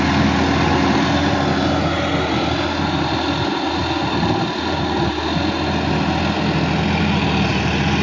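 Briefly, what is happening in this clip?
Sonalika DI-50 RX tractor's diesel engine running steadily under load while pulling a rotary tiller through wet paddy mud.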